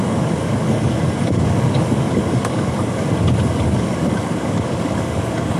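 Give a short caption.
Car driving, heard from inside the cabin: steady engine and road noise.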